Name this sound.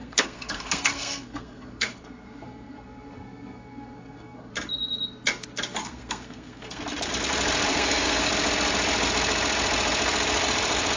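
embroidery machine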